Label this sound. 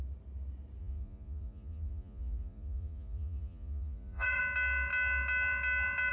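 railway bell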